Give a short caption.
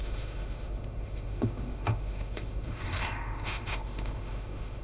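Small handling noises on a workbench.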